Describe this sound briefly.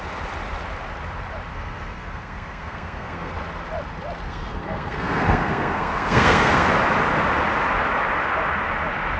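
Sea surf on a shingle beach with a low wind rumble.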